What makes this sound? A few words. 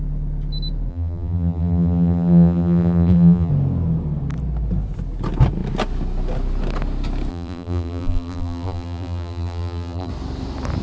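car engine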